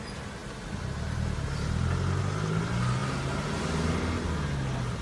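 Vehicle engine heard from inside the cab, picking up revs as it accelerates about a second in, then running at steady revs with the pitch easing back near the end.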